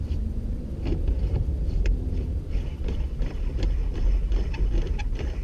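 Brushed-aluminium Raceseng Slammer shift knob being screwed by hand onto a Toyota 86 shift lever: a run of light, irregular ticks and clicks, with one sharper click about two seconds in.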